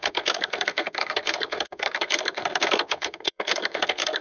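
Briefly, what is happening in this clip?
Typing.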